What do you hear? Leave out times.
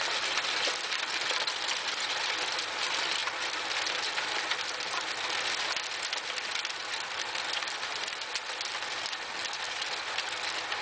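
Renault Super 5 tractor engine running steadily while driving a rotary tiller through the soil.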